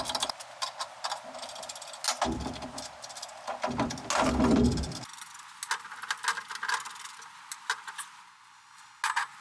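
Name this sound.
ratchet wrench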